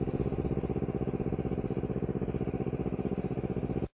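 Honda CBR250RR motorcycle engine running steadily at low revs, with a fast, even pulsing beat, as the bike rolls slowly.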